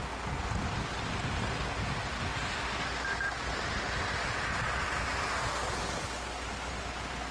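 Steady rumble and hiss of a vehicle travelling on a wet road, heard from inside it, with a brief high double beep about three seconds in.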